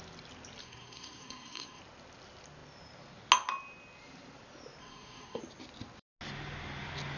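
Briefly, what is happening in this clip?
Water poured from a steel tumbler into a steel mixer-grinder jar of grated coconut.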